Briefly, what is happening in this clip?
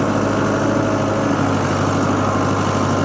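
Old Case construction tractor's engine running steadily while clearing brush, its pitch dropping and picking back up a few times as the load changes.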